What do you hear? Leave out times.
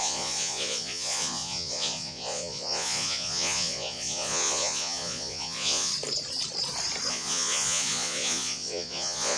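Scraping and rustling of dry leaves and soil as the ground is worked by hand, over a steady high hiss.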